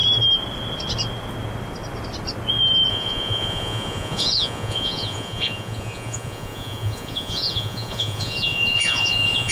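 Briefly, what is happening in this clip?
Wild birds singing.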